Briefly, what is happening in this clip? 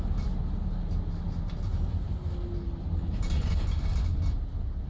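Interior of an Optare Solo single-deck bus on the move: a steady low rumble of engine and road with small rattles.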